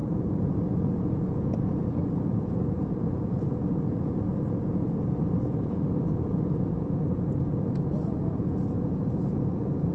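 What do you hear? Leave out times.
Jet airliner cabin noise at cruise: a steady low rumble of engine and rushing air, heard inside the cabin from a window seat over the wing.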